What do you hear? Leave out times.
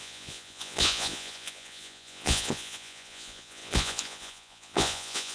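Dead wood being chopped and broken up.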